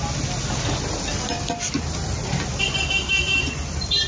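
Bread pudla frying on a flat iron griddle, sizzling, with a metal spatula clicking and scraping against the griddle. A steady street-traffic rumble runs underneath, and vehicle horns honk twice in the second half.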